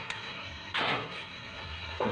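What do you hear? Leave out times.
Hammering during ceiling framing work: about six irregular blows, each dying away quickly, over a steady low hum.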